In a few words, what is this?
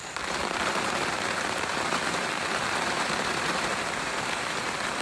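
rain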